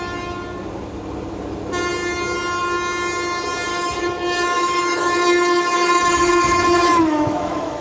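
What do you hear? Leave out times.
Horn of the approaching Gitanjali Express sounding two long blasts.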